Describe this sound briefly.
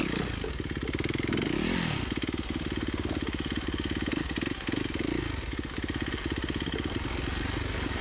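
Enduro motorcycle engine being ridden hard, its revs rising and falling over and over, with scattered knocks and rattles from the bike.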